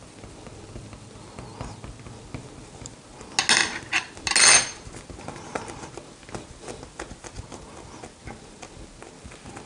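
Two short metallic clatters about a second apart, near the middle: a small metal tool or piece of cutlery set down on the hard tabletop, ringing briefly. Around them, faint soft ticks and rustles from fingers pressing and shaping the paste.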